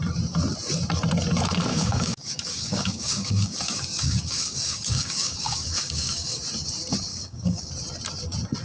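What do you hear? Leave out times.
Dry cement lumps crumbling between the fingers, the powder pouring down onto a plastic grid tray as a steady high hiss full of small crackles and clicks, breaking off briefly a few times.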